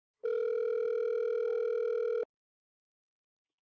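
Telephone ringback tone, heard on the calling end while the called line rings: one steady two-second ring tone that starts about half a second in and cuts off sharply.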